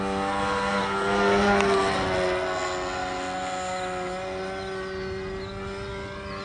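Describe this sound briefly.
RC model aeroplane flying overhead, its motor and propeller droning steadily at one pitch.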